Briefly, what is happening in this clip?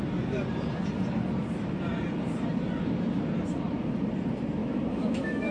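Metro train car running between stations, heard from inside the car.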